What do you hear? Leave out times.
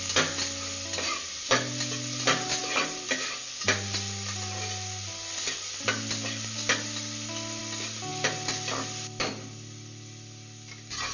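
Chopped onion and vegetables sizzling steadily in hot oil in an aluminium pressure cooker.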